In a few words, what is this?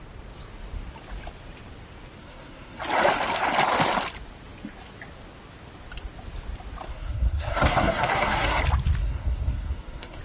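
water splashing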